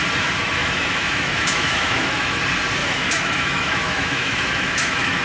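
Kuko GH-3015CM continuous-motion sealer and SF-5030LG shrink tunnel running, a steady dense machine whir from the blowers and conveyors. A short high click comes about every second and a half.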